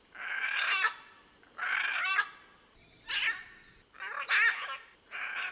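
Scarlet macaws calling: a series of about five loud squawks, one every second or so.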